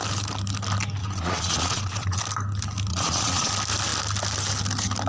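Rustling and crinkling handling noise, coming and going with short pauses and a few light clicks, over a steady low hum.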